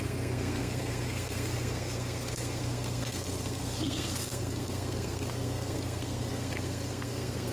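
Seasoned potato wedges sizzling quietly in a nonstick frying pan while a chopstick stirs them, with one sharp click about two and a half seconds in.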